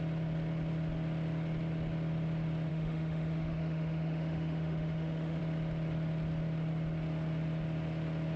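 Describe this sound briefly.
Suzuki 9.9 outboard motor running steadily at an even cruising pitch, heard from aboard the small aluminium boat it drives.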